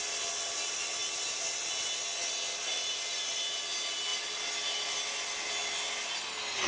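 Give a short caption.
Festool track saw making a slow forward cut through a 16 mm board along its guide rail: a steady high motor whine with the blade cutting.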